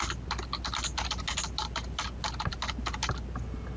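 Typing on a computer keyboard: a quick, uneven run of keystrokes that stops about half a second before the end.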